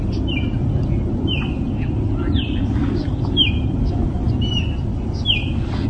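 A bird calling from the shoreline woods, one short falling note repeated about once a second, over a low steady rumble.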